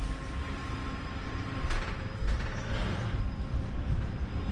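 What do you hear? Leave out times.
A 71-931M Vityaz-M low-floor tram heard from inside the passenger cabin as it pulls away and runs along the street.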